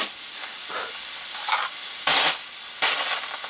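Potassium nitrate, aluminium and sulfur strobe firework star burning: a short burst of noise with each flash, several at uneven intervals, the strongest ones in the second half.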